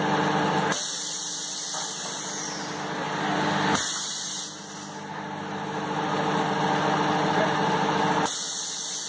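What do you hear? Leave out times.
Thermocol plate forming machine running.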